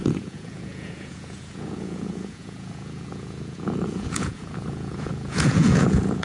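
Long-haired tabby cat purring on a lap while being scratched under the chin. A few clicks come near the start, and a louder burst of rustling comes about five and a half seconds in as the cat's face brushes up against the phone.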